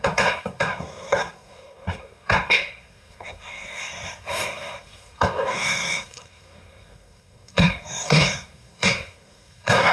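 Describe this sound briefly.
Kitchen utensil knocking and scraping against dishes while cupcake batter is portioned out, in irregular clusters of sharp knocks with short pauses between them.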